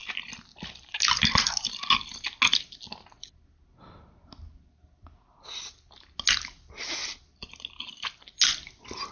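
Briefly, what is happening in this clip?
A person eating spicy Buldak instant ramen noodles close to the microphone. Several loud slurps of noodles with wet chewing between them.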